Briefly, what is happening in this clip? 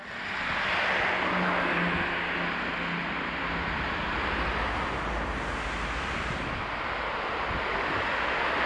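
Steady wind noise on the microphone mixed with the distant, continuous sound of a Gulfstream G550 business jet's turbofan engines on final approach.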